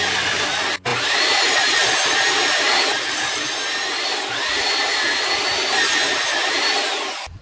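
Table saw running and cutting walnut held in a wooden jig: a steady machine noise with a faint whine that sags slightly in pitch twice as the blade takes the load. It cuts out for an instant about a second in and stops shortly before the end.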